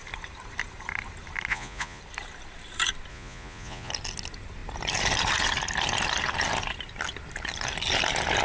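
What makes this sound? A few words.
underwater water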